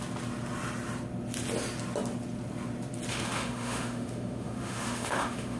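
Tongs tossing pasta salad in a small bowl: soft, wet mixing of dressed pasta with occasional clicks of the tongs against the bowl, the sharpest about five seconds in.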